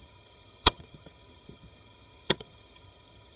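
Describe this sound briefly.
A series of sharp clicks from working a computer mouse, picked up by the desk microphone.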